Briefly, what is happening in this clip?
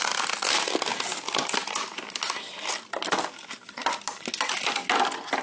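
Plastic blister packaging of a diecast toy car crinkling and crackling with many sharp snaps as the car is worked out of its card.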